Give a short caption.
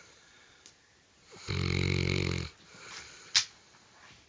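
St. Bernard snoring in her sleep.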